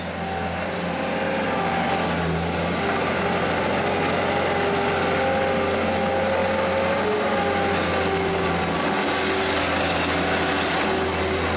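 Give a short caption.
Caterpillar 262 skid steer loader's turbocharged engine running steadily as the machine drives about, with several higher tones that shift in pitch as it works.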